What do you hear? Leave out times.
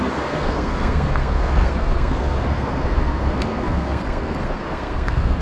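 Steady rushing of wind and water around a small boat, with wind buffeting the microphone in low gusts and a few faint clicks.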